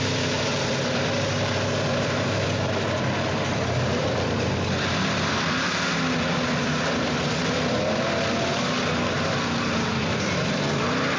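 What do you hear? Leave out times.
Big-block V8 engines of mega mud trucks running hard and revving as their tires churn through a mud pit, the engine pitch rising and falling over and over.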